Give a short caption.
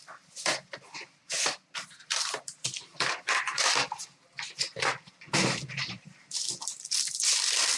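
A trading-card box being opened and its foil pack torn open: a string of irregular crinkling and tearing rustles of foil wrapper and cardboard.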